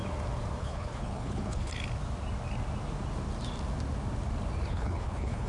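A steady low rumble with faint, scattered bird chirps over it.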